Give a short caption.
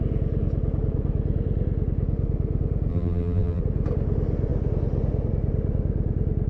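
Kawasaki Vulcan 900's V-twin engine running steadily.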